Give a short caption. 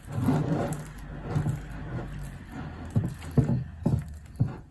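Silicone spatula mashing and stirring soft cream cheese in a ceramic bowl: irregular squishing and scraping strokes, with a few sharper taps against the bowl.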